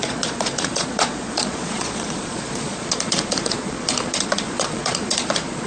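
Keys clicking on a handheld calculator as figures are punched in, in irregular runs: a few presses at the start, a pause, then a quicker string of presses from about halfway through.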